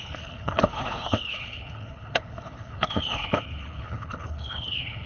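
Four high-pitched calls, each a short falling note, repeating about every second and a half, with a few sharp clicks in between.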